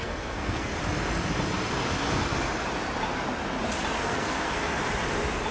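Steady urban road-traffic noise, an even hiss of passing vehicles with no distinct events.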